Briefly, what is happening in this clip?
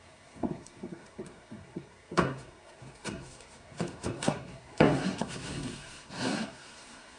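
Pine blocks of a wooden clamping jig knocking against the workbench and against each other, with steel rods scraping as they slide through the drilled holes.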